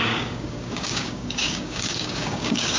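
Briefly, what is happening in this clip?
A cloth drawstring pouch being handled and opened, the small metal accessories and connectors inside clinking and jangling against each other, with soft fabric rustling.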